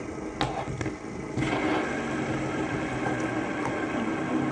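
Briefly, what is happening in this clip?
Fidget spinners whirring in a steady hum.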